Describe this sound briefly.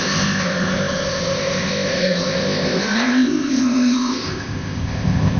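Arctic Cat F7 snowmobile's two-stroke twin, fitted with a D&D pipe and Jaws silencer can, revving up and down as the rider works the throttle through snow.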